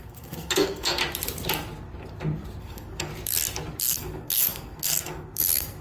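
Socket ratchet clicking in short back-and-forth strokes, about two a second, as a spark plug is loosened from a small engine, after a few scattered clicks and knocks as the socket is fitted onto the plug.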